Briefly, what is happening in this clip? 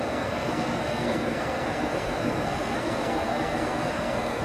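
Steady cabin noise of an airliner at altitude: engine and airflow noise that does not change, with a faint high steady whine.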